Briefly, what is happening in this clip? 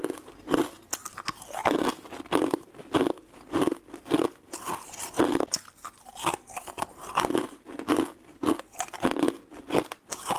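Ice cubes being bitten and crunched close to a clip-on microphone.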